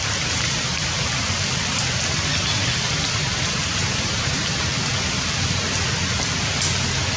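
Light rain falling steadily, an even hiss with a few faint drop ticks.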